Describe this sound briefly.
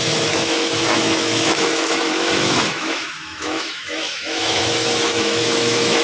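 Honda GX35 four-stroke brush cutter engine running at high revs while cutting grass.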